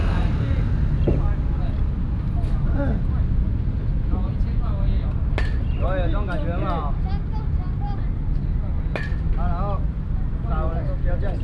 致善路二段, Dayuan Dist., Taoyuan City - Junior baseball field
Junior baseball field
Taoyuan City, Taiwan, 18 August 2017